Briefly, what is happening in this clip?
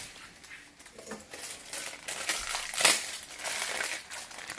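Thin plastic packaging bag crinkling and rustling as it is handled, in irregular spurts.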